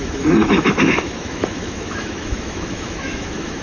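A rhesus macaque gives a short, rough, pulsed call lasting under a second, followed by a single faint click.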